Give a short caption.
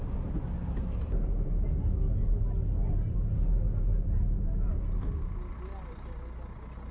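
Low rumble of a diesel coach bus's engine with passengers murmuring as they board.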